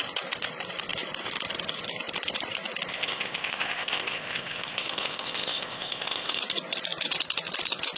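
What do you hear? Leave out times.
U.S. Army pocket can opener (P-38) cutting open the lid of a tin ration can: rapid, continuous clicking as the blade is rocked around the rim.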